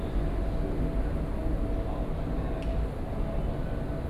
Chiang Kai-Shek Memorial Hall Station, Taipei - soundwalk
Walking into the MRT, Through the underpass, Waiting for the train platform to the MRT, Sony PCM D50 + Soundman OKM II
27 September, 19:49